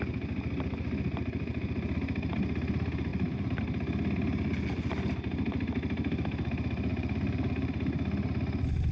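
A KTM 390 Adventure's single-cylinder engine runs steadily while riding, with a few light clicks of clatter. About eight and a half seconds in, the engine becomes suddenly much louder and deeper.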